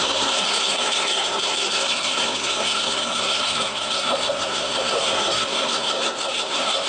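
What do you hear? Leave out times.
Metal lathe machining a steel truck wheel rim: the cutting tool scrapes and chatters against the spinning rim in a dense, fast rattle.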